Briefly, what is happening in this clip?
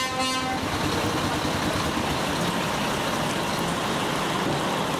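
Heavy truck diesel engines running as trucks move through the paddock.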